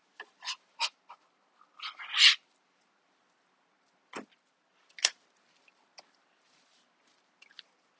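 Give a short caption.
A bench scraper clicking and scraping against a wooden cutting board as crumbly pie dough is gathered.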